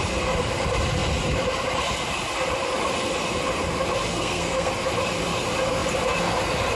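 Keihin-Tohoku / Negishi Line electric commuter train running on the rails: a steady rumble of wheels on track with an even hum of a few steady tones over it.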